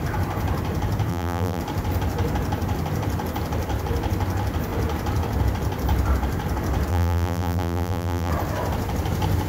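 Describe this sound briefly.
Small Manson hot-air engine with a glass piston running steadily: a rapid, even mechanical ticking from the piston and valve with each turn of the flywheel, over a low hum.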